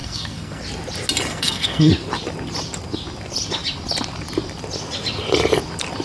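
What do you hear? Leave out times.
Spoons and utensils clinking and scraping against bowls and a pot, in scattered light clinks.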